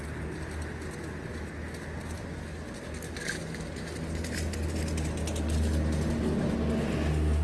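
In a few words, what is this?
motor vehicle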